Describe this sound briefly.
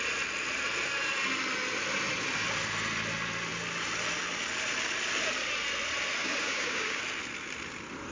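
Handheld electric paint mixer (220 V) running steadily with its spiral paddle stirring paint in a metal can. Its motor whine wavers a little in pitch throughout.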